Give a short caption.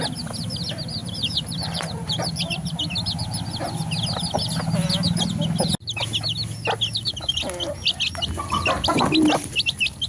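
A flock of chicks peeping without pause in rapid, high cheeps, with hens clucking and scattered short taps of pecking at feed on concrete.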